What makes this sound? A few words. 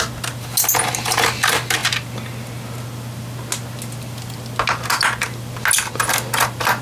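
screwdriver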